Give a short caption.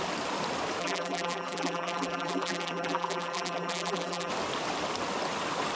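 Mountain stream water rushing steadily.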